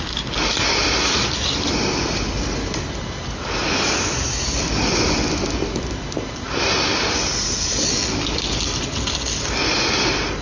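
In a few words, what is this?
breathing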